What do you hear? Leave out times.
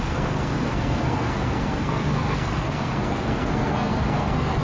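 City street traffic: a steady low hum under continuous road noise.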